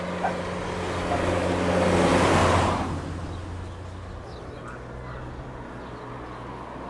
a farm: our little friends, and cars
Province of Teramo, Italy